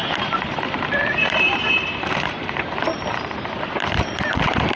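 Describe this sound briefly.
Street traffic noise among cycle rickshaws.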